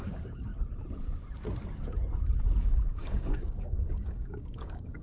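Wind buffeting the microphone in a strong, uneven low rumble on a small boat at sea, with water sounds around the hull.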